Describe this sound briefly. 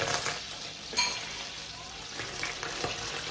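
Butter and oil sizzling in stainless steel pans, with a silicone spatula stirring and knocking against the pan in scattered sharp clicks.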